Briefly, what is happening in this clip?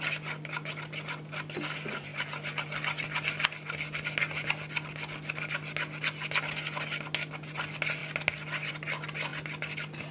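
Wooden stick stirring white glue and yellow food colouring in a bowl, scraping continuously against the bowl's bottom and sides with many small clicks. A steady low hum runs underneath.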